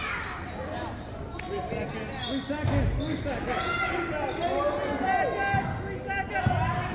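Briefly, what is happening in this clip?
A basketball bouncing on a hardwood gym floor during play, with voices calling out across the court, echoing in a large hall.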